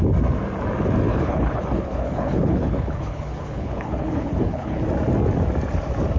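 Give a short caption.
Wind buffeting the microphone in uneven gusts, a low rumble that swells and eases, with faint voices of people mixed in.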